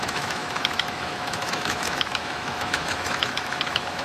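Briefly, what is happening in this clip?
Model train cars rolling past on the track, their wheels clicking rapidly and irregularly over the rail joints, with a steady thin whine underneath.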